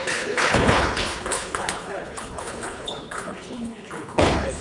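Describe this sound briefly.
Table tennis balls clicking off bats and the table in rallies, many quick ticks through the whole stretch. People talk steadily in the background.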